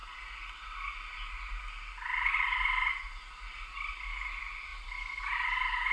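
A night chorus of frogs calling steadily, with two louder calls about a second long each, a little over one and a half seconds in and near the end.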